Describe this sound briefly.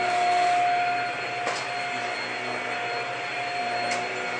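Stick vacuum cleaner with a powered floor head running over a rug strewn with small debris.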